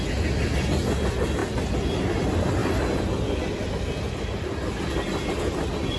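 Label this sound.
freight train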